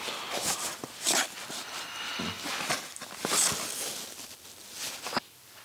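Soft clothing rustle and light handling knocks close to a clip-on microphone as a person poses and turns, with two louder rustles about one and three seconds in. The sound cuts off to dead silence about five seconds in.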